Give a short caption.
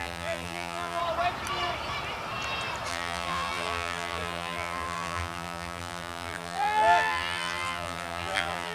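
Youth baseball game sound: scattered voices of players and spectators calling out across the field.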